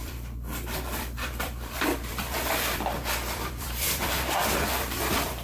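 A cardboard box being cut open with scissors and its flaps pulled apart: irregular scraping, rubbing and crackling of cardboard and packing tape, with a few sharper scrapes over a low steady hum.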